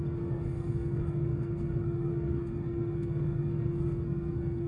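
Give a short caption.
Airbus A340 cabin noise at a window seat while the aircraft taxis.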